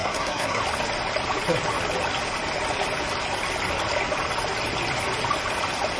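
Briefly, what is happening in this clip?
A shallow forest stream flowing and trickling over roots and stones: a faint, steady rush of water.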